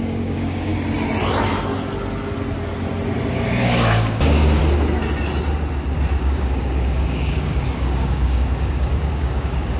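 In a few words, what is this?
bus engine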